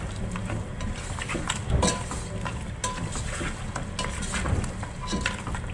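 A spoon stirring and scraping through chicken, tomatoes and spices frying in oil in a pot. Irregular scrapes and clinks of the spoon against the pot sound over a light sizzle, with one sharper clink near the end.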